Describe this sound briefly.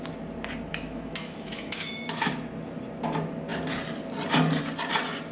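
Metal spatulas scraping and knocking on the frozen steel plate of a rolled-ice-cream machine as they break up and scrape thin sheets of ice cream, in irregular strokes that come in clusters. A steady hum runs underneath.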